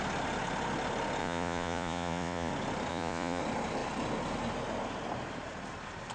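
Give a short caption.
Milk tanker truck's diesel engine approaching and driving past close by on a snowy lane.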